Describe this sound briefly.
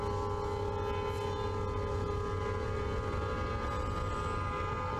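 Five-chime Nathan Airchime P5 horn on a Norfolk Southern GE C40-9 locomotive sounding the grade-crossing signal (long, short, short, long), over the steady low rumble of the passing diesel locomotives.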